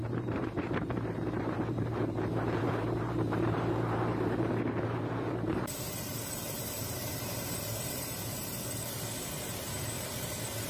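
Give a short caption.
A small boat's engine hums steadily under wind rush on the microphone.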